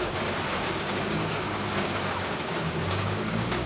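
Thick coconut-milk and sugar syrup for kalamay boiling hard in a wide wok over a gas burner: a steady bubbling hiss with scattered small pops over a low hum. The mixture is nearly cooked down.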